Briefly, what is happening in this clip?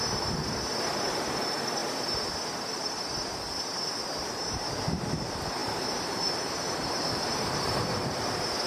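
Steady outdoor ambience of surf and sea breeze, swelling and easing slowly, under a continuous high-pitched insect drone.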